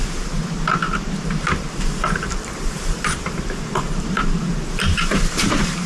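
Scattered light metallic clicks and ticks, irregular and roughly one every half second, as the chain tension on a Supmix 62 cc chainsaw's bar is adjusted and the chain snugged up.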